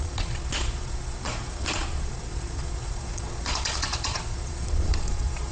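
Slow computer keyboard typing: single key clicks spaced about half a second apart, then a quick flurry of keystrokes about four seconds in, over a steady low hum. A low bump about five seconds in is the loudest sound.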